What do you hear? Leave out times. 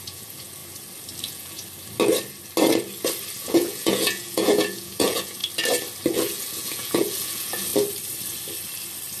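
Sliced onions sizzling in hot oil in a metal pot, with a spoon knocking and scraping against the pot as they are stirred.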